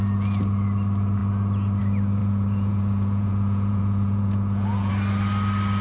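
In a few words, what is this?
motor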